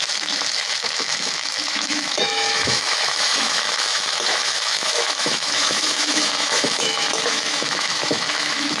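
Chopped onion frying in hot mustard oil in a kadai with nigella seeds and green chillies: a steady sizzle, with the spatula clicking against the pan as it is stirred. There is a brief metallic ring about two seconds in.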